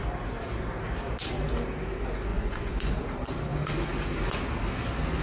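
A handful of sharp light clicks and ticks, scattered and then coming several in quick succession near the end, over a low steady rumble: a microwave oven control board and its flat ribbon cable being handled.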